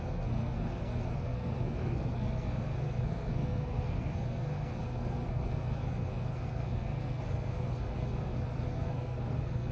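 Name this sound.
machine hum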